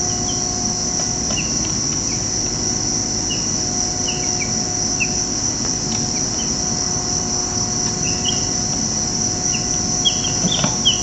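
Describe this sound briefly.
Steady high-pitched insect chorus.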